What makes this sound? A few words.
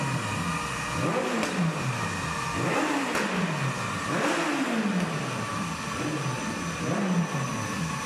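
motorcycle engine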